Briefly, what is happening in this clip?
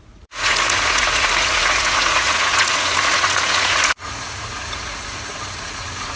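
Water with whole spices and oil heating in a pan on the stove, a steady hissing simmer toward a boil.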